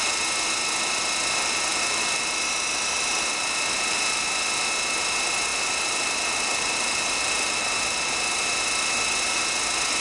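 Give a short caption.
Zayer KF3000 CNC bed mill running steadily under power: a constant machine hum with several steady high-pitched whines, unchanging throughout.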